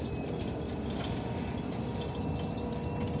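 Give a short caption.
Cabin noise of an Irisbus Citelis 12M city bus under way. Its Iveco Cursor 8 diesel engine and Voith automatic gearbox run with a steady rumble and road noise.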